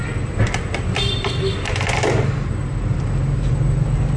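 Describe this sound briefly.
RC Toyota FJ Cruiser scale truck driving: a steady low motor hum with scattered clicks and knocks.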